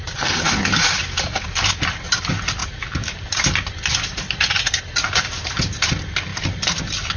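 Metal tongs clicking and scraping against a stainless steel wok and the hard shells of blue swimmer crabs as the crabs are piled into the pot, an irregular clatter of clicks and knocks.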